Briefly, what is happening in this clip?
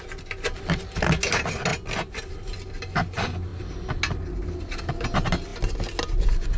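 Irregular small clicks and taps of metal and rubber parts being handled and adjusted: a bolt with stacked black washers being worked on a rusty steel strip.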